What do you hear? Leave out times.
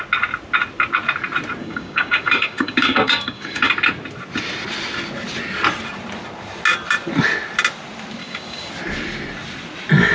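Irregular small metallic clicks and clinks of the underslung spare wheel carrier's fittings as its plastic-headed retaining nut is threaded on by hand, up to finger tight.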